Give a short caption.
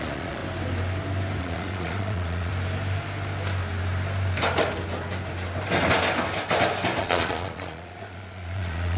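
Heavy construction machinery engine running steadily with a constant low drone.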